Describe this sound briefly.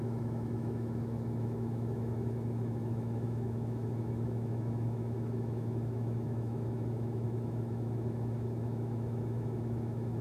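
Beechcraft 1900D's Pratt & Whitney PT6A-67D turboprop engine and propeller running steadily on approach, heard from inside the cabin as a loud, even drone with a strong low hum.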